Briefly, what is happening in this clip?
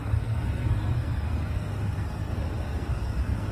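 A utility bucket truck drives past on the road with its engine running, its pitch rising.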